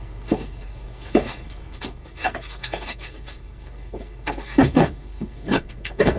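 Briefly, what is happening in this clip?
Long poles and wooden boards being handled and propped against a wooden wall: scattered knocks and scrapes.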